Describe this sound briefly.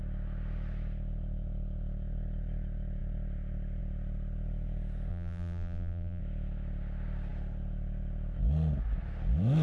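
Porsche 718 Spyder's naturally aspirated 4.0-litre flat-six through its sports exhaust, first running steadily at low revs.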